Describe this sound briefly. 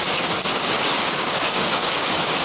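Steady rain falling: an even hiss that holds at one level throughout.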